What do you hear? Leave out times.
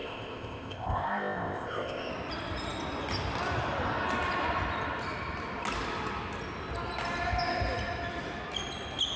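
Badminton doubles rallies in a large echoing sports hall: repeated sharp clicks of rackets striking the shuttlecock and footfalls on the wooden court, with voices and chatter from players around the hall.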